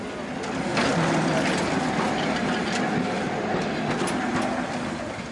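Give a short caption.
Vintage electric tramcar passing close by on a curve.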